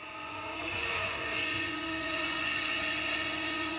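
Excavator's diesel engine running under load with a steady hydraulic whine, the pitch bending briefly about a second in as the machine swings its loaded bucket over the dump truck.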